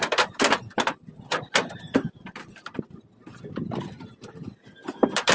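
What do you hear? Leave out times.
Thin galvanized iron sheet being cut and folded by hand on a corrugated metal roof: metallic scraping, crinkling and clicks in irregular bursts.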